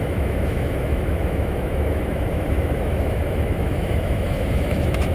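Heavy truck's diesel engine idling: a steady low rumble, with a few faint clicks near the end.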